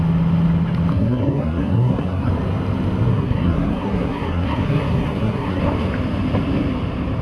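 Suzuki 300 hp four-stroke outboard running at speed on a center-console boat underway, with wind noise on the microphone. Its steady tone steps higher about a second in.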